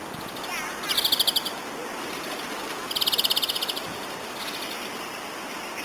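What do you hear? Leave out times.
European greenfinch singing.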